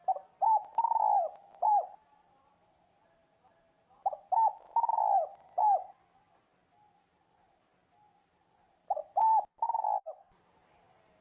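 Spotted dove (Streptopelia chinensis) singing its territorial coo three times, in a clear whistle-like voice. Each phrase is a few short coos around one longer, falling coo.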